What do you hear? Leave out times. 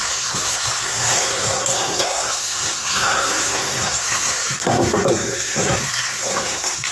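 Chicken koftas sizzling steadily in hot oil in a deep pot, with a few brief knocks along the way.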